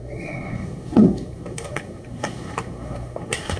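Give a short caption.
Drink bottles being handled.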